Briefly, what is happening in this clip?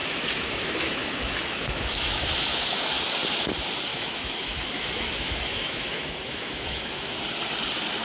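Floodwater running across a paved road in a steady rush, with a few faint clicks.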